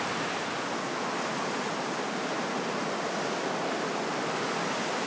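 Rough sea surf breaking in a steady wash, whipped up by strong onshore wind.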